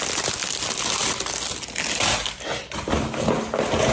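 Plastic bread-bag packaging crinkling and rustling as it is handled, with irregular small crackles.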